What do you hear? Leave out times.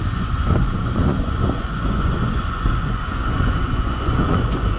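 Wind buffeting the microphone of a rider going fast downhill, a loud, steady rumble, with a steady high hum underneath.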